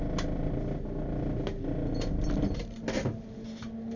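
Race car engine idling, with a few sharp clicks; the low rumble stops about three seconds in, leaving a quieter steady hum.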